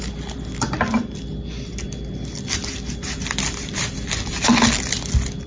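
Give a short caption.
Dry, papery onion skin being torn and peeled off a yellow onion by hand, crackling in short bursts, with a few sharper knocks on a wooden cutting board.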